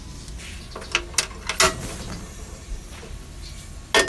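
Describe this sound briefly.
Peanuts dry-roasting in a stainless steel pan: a brief ringing rattle.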